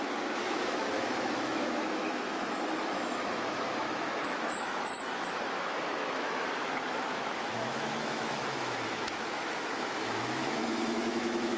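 Street traffic noise with a Dodge Charger's engine pulling away: its pitch rises and falls between about eight and ten seconds in, and it grows louder near the end as the car passes close.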